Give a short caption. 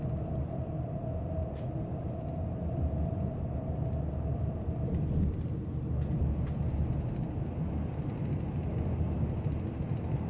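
Cabin noise inside a moving bus at highway speed.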